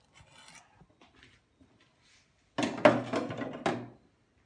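Kitchen handling sounds: a few faint scrapes, then about a second of louder knocks and clatter of utensils or cookware a little under two and a half seconds in.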